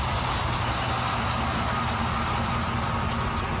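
Chevy 2500 pickup's engine idling, a steady low rumble.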